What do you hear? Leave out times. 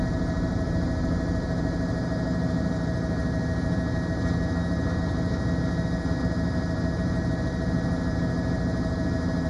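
Steady drone of a news helicopter's engine and rotor heard over an open cabin microphone, with several constant tones over a low rumble.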